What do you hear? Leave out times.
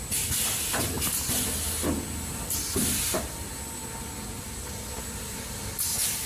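Kitchen-towel bundle packing machine running.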